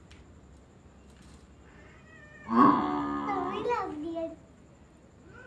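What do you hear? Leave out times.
A domestic cat meowing.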